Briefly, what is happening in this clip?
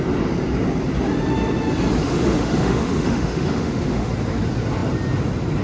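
R32 subway train pulling out of an underground station and running past at close range.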